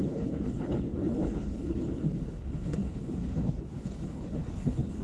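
Steady low rumble of a commuter train running at speed, heard from inside the passenger car, with a faint click of the wheels now and then.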